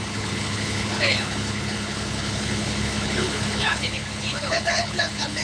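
A boat's engine running steadily, a constant low drone under the deck, with voices over it.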